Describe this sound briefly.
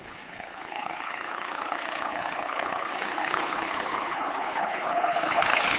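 Predator 212cc single-cylinder engine of a homemade go-kart, driven through a Comet torque converter, revving as the kart drives laps. Its pitch and loudness rise and fall several times as it speeds up, passes and slows.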